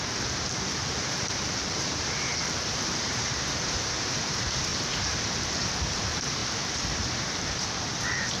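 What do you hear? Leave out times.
Steady rain falling on a wet flat concrete roof: an even hiss with scattered drop ticks.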